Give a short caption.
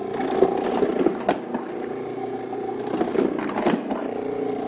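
Robot Coupe R2 Dice food processor running steadily while whole tomatoes are fed through its dicing grid, with repeated knocks and clatter on top of the motor hum.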